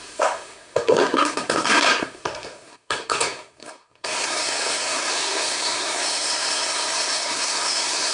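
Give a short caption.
Butter biscuits and Lebkuchen being dropped into the plastic bowl of an electric mini chopper, with irregular knocks and clatter as the top is fitted.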